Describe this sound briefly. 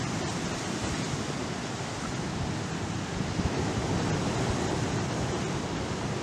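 Ocean surf.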